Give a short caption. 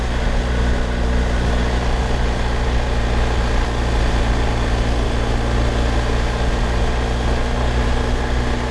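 BMW R1250 GS boxer-twin engine running at a steady cruise, mixed with constant wind and road rush at the helmet-mounted microphone, with no change in speed.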